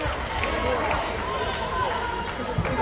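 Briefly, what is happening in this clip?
Spectators' voices in a school gymnasium, with a basketball bouncing on the hardwood court as the shooter gets ready at the free-throw line.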